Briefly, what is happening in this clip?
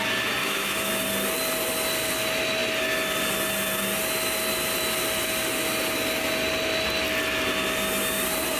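Vacuum cleaner running steadily over a rug, a constant motor hum with a high whine on top.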